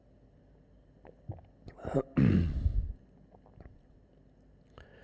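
A man coughs: a short burst followed at once by a louder, longer one about two seconds in, with a few faint clicks around it.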